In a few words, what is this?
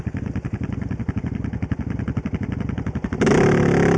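ATV engine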